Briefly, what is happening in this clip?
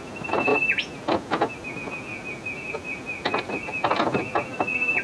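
Light metallic clicks and knocks of a spanner working on a pipe fitting on an old steam cleaner, loosening the connection. Under them a thin, high, steady whistle sounds in long stretches, each ending with a short drop in pitch.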